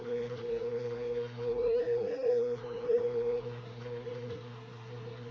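A steady, pure sustained tone of meditation-style background audio, holding one pitch over a low steady hum, swelling a little about one and a half seconds in and easing off toward the end.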